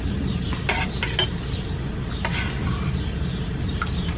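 Metal spoon and fork clinking and scraping against an enamel plate of fish and rice a few times, the clearest clinks about a second in and again about two and a half seconds in, over a steady low background rumble.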